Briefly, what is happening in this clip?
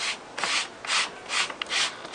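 A sponge block loaded with pigment being rubbed over upholstery leather: a few slow, long strokes.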